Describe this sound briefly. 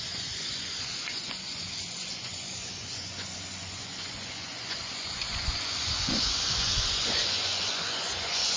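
Pop-up lawn sprinkler spray heads hissing steadily as they spray water over the grass, a zone of an automatic irrigation system running.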